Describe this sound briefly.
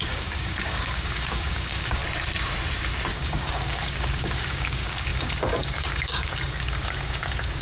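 Food cooking on a stove: a steady low hiss with scattered clicks and knocks of utensils.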